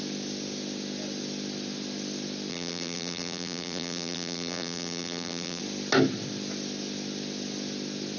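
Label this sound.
hum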